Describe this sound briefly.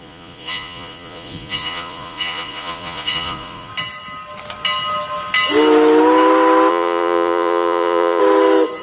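Steam locomotive's three-chime whistle sounding the grade-crossing signal: long, long, short, long, each blast sliding up into a full chord.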